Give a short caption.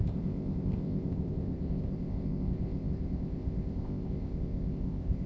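Inside the cabin of an Airbus A320 taxiing: a steady low rumble from the idling twin jet engines and the rolling wheels, with a constant hum running through it.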